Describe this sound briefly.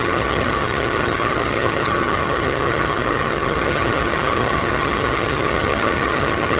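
A steady, even hiss of background room noise with a faint steady hum in it, unchanging throughout, with no distinct knocks or puffs standing out.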